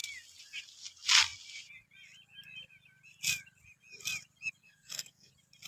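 Green fodder stalks, berseem, being cut by hand close to the ground: a short crisp cutting sound about every 0.8 s from about two seconds in, after a single rustle of leafy plants. Faint bird chirps run under the cutting.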